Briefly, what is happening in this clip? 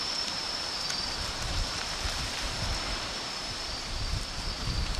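Wind rushing and gusting against the microphone, with uneven low buffeting throughout and a steady high-pitched trill above it.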